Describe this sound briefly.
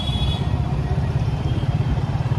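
Street traffic heard from a moving motorbike.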